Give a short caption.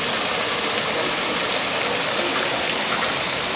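Steady rushing hiss of water from a pond fountain's spraying jets, unchanging throughout.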